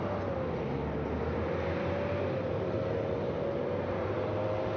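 Jet aircraft engine running at the airport: a steady whine that wavers slightly in pitch, over a low rumble.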